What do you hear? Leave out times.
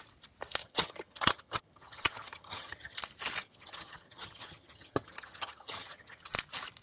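Dense crackling and crunching of foam-bead slime (floam) being squeezed and kneaded by hand, the beads clicking and popping against each other under the fingers.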